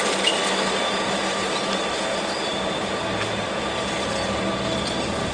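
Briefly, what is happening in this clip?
Reading and Northern diesel locomotives running away down the track, a steady rumble of engines and wheels.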